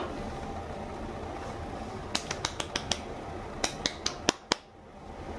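A quick series of sharp clicks: five in about a second, then after a short pause four more, the last two the loudest.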